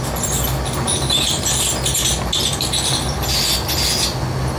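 Small scissors snipping and scratching through a dog's hair close to the skin, clipping the fur around a facial abscess from an infected upper fourth premolar (carnassial) tooth. The snips come in short, irregular scratchy bursts.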